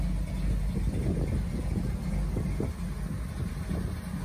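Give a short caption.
A Ford 400 cubic-inch V8 with dual Flowmaster exhaust idling steadily.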